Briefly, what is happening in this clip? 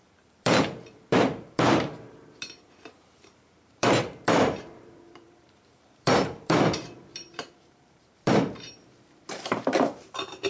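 Hammer blows driving a new wheel-bearing race into a 1985 Chevy K10 front hub.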